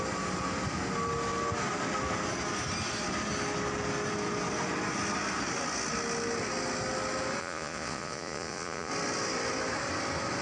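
Heavy machinery running steadily: a continuous even machine noise, with faint short tones coming and going over it.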